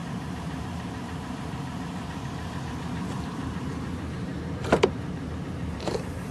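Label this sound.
car engine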